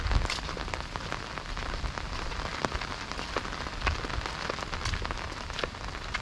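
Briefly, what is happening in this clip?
Steady rain falling on the path and vegetation.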